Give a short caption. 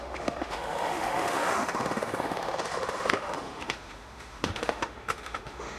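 Skateboard wheels rolling over concrete in several long runs, with sharp clacks of the board hitting the ground between them.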